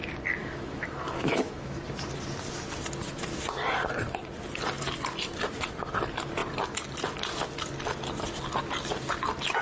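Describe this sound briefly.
Close-miked wet mouth sounds of eating beef bone marrow from the bone: sucking and chewing, a dense run of short smacks and clicks.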